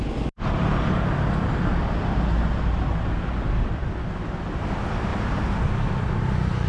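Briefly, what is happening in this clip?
Wind and road noise on the microphone of a camera riding along on a moving bicycle, a steady rush heaviest in the low range.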